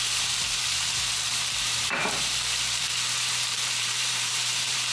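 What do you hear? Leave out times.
Two steaks sizzling steadily in a griddle pan on a gas burner.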